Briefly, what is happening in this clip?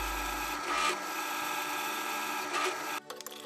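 Drill press running, its bit cutting a hole in a metal bar held in a machine vise, with a steady whine and short sharper flares of cutting.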